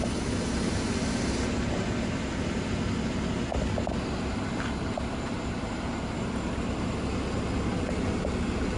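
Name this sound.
rumble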